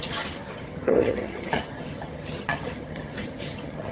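Kitchenware being handled: one sharp clack about a second in, then a few light clicks.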